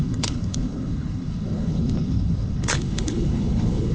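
Campfire crackling: a few sharp pops of burning wood, the loudest about three seconds in, over a steady low rumble.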